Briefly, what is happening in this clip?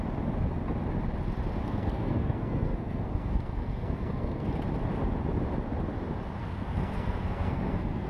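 Yamaha XT660Z Ténéré's single-cylinder engine running at low road speed, a steady low rumble mixed with wind noise on the helmet-mounted camera's microphone.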